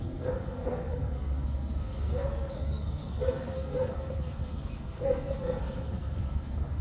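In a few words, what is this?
dog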